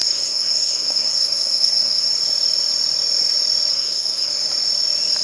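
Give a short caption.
Chorus of singing insects: several steady, high-pitched trills overlapping, with individual singers dropping in and out.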